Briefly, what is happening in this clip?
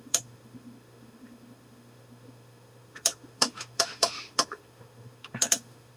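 Computer mouse clicking, sharp single clicks and quick clusters at irregular intervals, while spline vertices are selected and dragged. A faint steady low hum runs underneath.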